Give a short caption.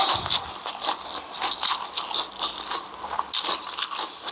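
Close-miked chewing of crisp food, fried grasshoppers with raw vegetables, with many quick, sharp crunches and a few louder bites.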